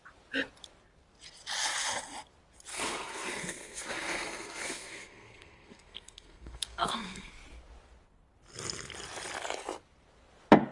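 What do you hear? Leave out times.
A woman slurping noodles and chewing noisily. The long, loud slurps come again and again, with short clicks and a few breathy voiced sounds between them.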